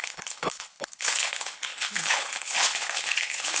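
Foil wrapper of a Panini Mosaic football card pack crinkling as hands open it and pull the cards out, the rustle getting fuller about a second in.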